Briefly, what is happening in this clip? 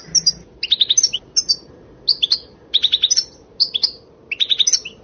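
Female European goldfinch calling.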